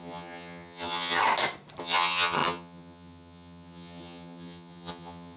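Paper pattern pieces being handled on a table: two short bursts of paper rustling and crackling about a second and a half and two seconds in, then a few light taps.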